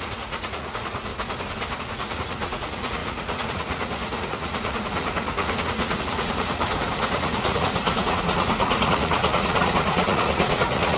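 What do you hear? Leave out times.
Two steam locomotives double-heading a passenger train, working hard past the listener: rapid chuffing exhaust beats with wheel clatter and steam hiss.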